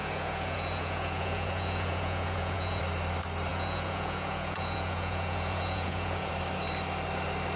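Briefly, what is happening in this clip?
Steady low mechanical hum throughout, with a few faint clicks and taps from hands working a thermistor wire into its clip inside a refrigerator.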